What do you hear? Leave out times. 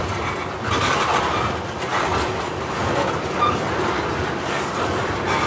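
Freight train tank cars rolling past on steel wheels: a steady rumble with irregular clacks and knocks as the wheels cross rail joints.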